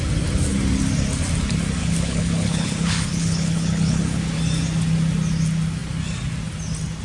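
A motor's steady low hum, strongest through the middle and easing near the end, with short high chirps repeating about once a second over it.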